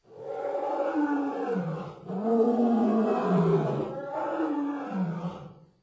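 Lion roaring: three long roars in a row, each dropping in pitch toward its end.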